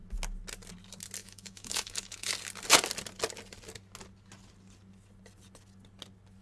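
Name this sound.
card pack wrapper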